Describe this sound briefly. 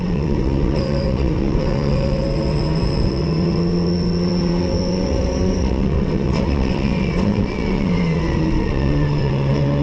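Porsche 911 GT3 Cup race car's flat-six engine, heard from inside the cockpit at racing speed.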